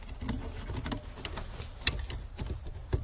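Fingers working the plastic wiring plug and release clip at a truck's gateway module behind the dash: scattered small clicks and rubbing, with one sharper click a little after halfway.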